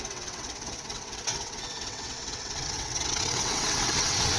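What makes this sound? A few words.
tractor engine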